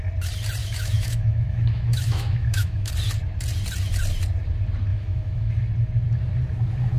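Muffled underwater pool sound picked up through a camera's waterproof housing: a steady low rumble, with five short hissing bursts in the first half.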